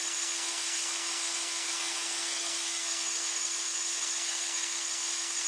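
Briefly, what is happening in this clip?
Festool OF 2000 plunge router: a few clicks.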